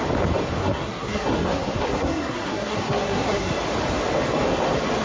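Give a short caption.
Sagano Scenic Railway trolley car on TR209 bogies running along the track: a steady rumble of the wheels, with clacks as they pass over the rail joints.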